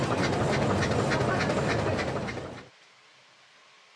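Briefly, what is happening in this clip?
Train running, a loud steady rumble with rapid, evenly spaced clickety-clack from the wheels.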